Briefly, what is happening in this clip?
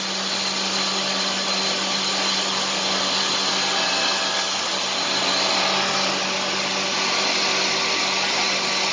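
Automatic wood copy shaper running, its spinning cutter heads machining a wooden workpiece: a steady hum under a loud cutting hiss.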